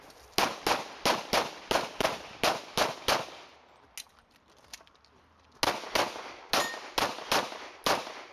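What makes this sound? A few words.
pistol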